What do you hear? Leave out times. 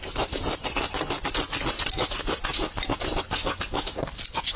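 Close-miked eating of glass-noodle soup: wet chewing and smacking with many short clicks.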